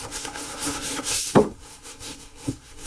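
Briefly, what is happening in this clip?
Toothbrush bristles scrubbing a coin in cleaning foam and paste, a rapid run of scratchy brushing strokes.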